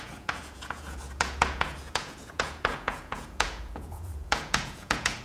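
Chalk writing on a blackboard: a quick string of sharp taps and short scratches as the letters and figures are written.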